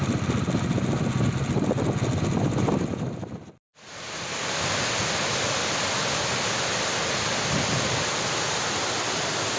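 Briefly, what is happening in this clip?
Steady rushing of muddy floodwater pouring over a concrete dam spillway and churning down the river below.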